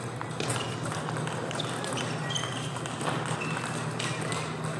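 Table tennis balls being hit and bouncing on tables in a large practice hall: short sharp clicks at uneven spacing, over a steady low hum.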